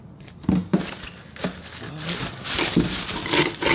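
Honeycomb paper packing wrap rustling and crinkling as hands pull it off a boxed item, with scattered sharp handling clicks. It starts about half a second in and gets busier toward the end.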